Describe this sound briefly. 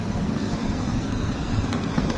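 Wind buffeting the microphone: an uneven low rumble under a steady rushing hiss.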